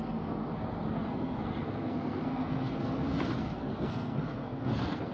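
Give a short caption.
Cabin noise of a Mercedes-Benz Conecto G articulated bus under way: the OM457LA turbo diesel and drivetrain hum steadily.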